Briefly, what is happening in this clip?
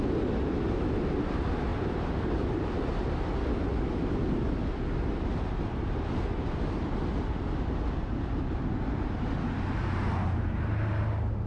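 Jeep Rubicon driving at steady speed: constant wind rush and road noise, with wind buffeting the microphone.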